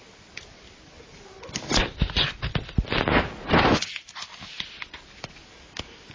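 A cluster of loud knocks and rustling lasting about two seconds, starting about one and a half seconds in, with scattered light clicks before and after.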